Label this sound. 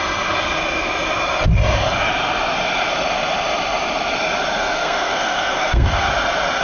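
handheld vacuum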